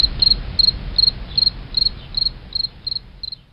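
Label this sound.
cricket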